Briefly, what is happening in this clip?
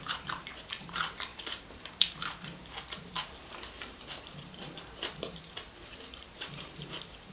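Close-miked chewing and wet mouth sounds of a person eating rice and egg curry by hand, with frequent sharp lip smacks and clicks.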